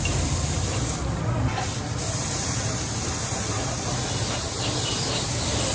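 Gravity-feed compressed-air spray gun hissing steadily as it sprays paint, over a steady low hum.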